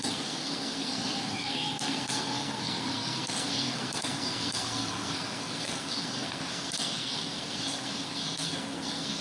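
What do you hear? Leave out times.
Computer mouse clicking: about fifteen short, sharp single clicks at irregular intervals over a faint steady background hum.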